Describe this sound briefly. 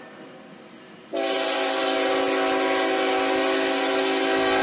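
Air horn of Norfolk Southern ET44AC locomotive No. 3672 sounding a horn show as it approaches a crossing.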